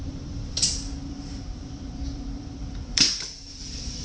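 Steady low hum inside a stopped NS DDZ double-deck electric train at its door. A sharp click comes about half a second in and a louder clunk about three seconds in.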